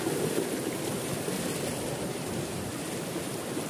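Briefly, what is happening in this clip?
Waterfall and stream water rushing steadily over rock.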